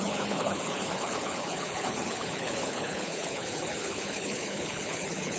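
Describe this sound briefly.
Steady, even rushing background noise of a large hall, with a faint low hum beneath it.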